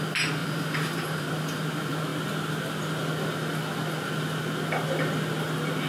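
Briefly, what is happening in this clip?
Light clicks and clinks of the resin printer's build platform being handled and fitted onto the Z-axis arm.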